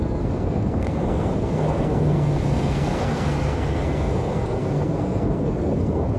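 Wind rushing over the microphone of a motorcycle in motion, over the motorcycle's engine running steadily.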